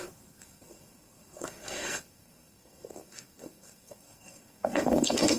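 Hair being brushed and handled close to the microphone: short scraping swishes of a hairbrush, a few faint ticks, then a louder cluster of rustles and clicks near the end.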